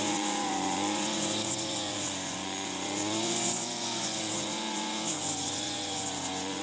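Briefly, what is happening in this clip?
Backpack brush cutter's small petrol engine running at high speed while its cutting head mows tall grass.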